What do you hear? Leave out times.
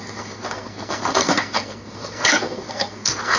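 Cardboard box being opened by hand: flaps pried up and folded back with scattered scrapes, taps and snaps of cardboard.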